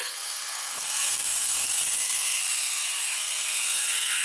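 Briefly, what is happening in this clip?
Diamond-blade angle grinder cutting into marble: a high-pitched cutting noise that swells and eases again and again as the blade is worked into the stone.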